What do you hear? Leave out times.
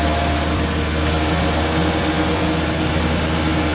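Steady drone of a car's engine and tyres heard inside the cabin while driving, with a thin high-pitched whine that comes and goes throughout.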